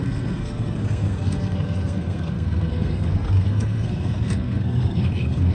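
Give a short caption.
Car driving slowly, heard from inside the cabin: a steady low engine and road rumble as the tyres roll over a packed-snow road.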